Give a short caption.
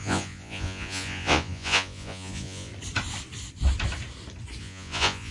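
Pug puppies play-wrestling with their mother pug.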